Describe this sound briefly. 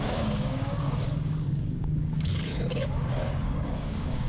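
Joysway 8301 V4 RC speedboat's electric motor being throttled in several short bursts, a whine that rises and falls, each burst with a hiss of spray, over a steady low hum.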